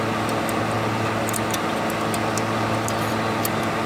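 Light, scattered metallic clicks of propeller-shaft hardware being fitted by hand on a boat outdrive, over a steady low background hum.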